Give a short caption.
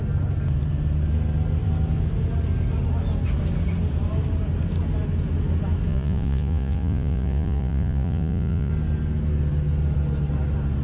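Steady low drone of a bus's engine and road noise heard from inside the cabin, with faint, indistinct voices in the background.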